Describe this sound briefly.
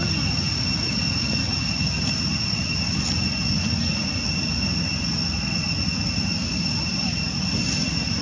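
A steady, high insect drone, two thin unchanging tones, over a low outdoor rumble, with a few faint clicks scattered through.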